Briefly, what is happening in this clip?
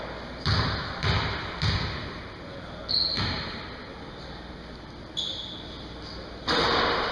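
A basketball bounced on a hardwood gym floor.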